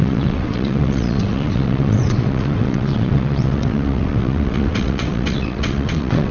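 Outdoor harbourside ambience: a steady low rumble with a few short, high bird chirps, and a quick run of sharp ticks about four and a half seconds in.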